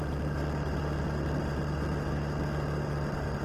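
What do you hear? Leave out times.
Suzuki DL650 V-Strom's V-twin engine running steadily at cruising speed, with wind and road noise.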